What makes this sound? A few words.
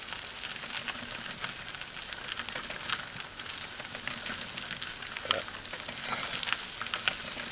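bicycle tyres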